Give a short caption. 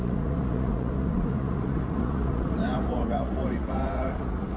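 Car driving at about 40 mph, heard from inside the cabin: a steady engine drone with road and wind noise.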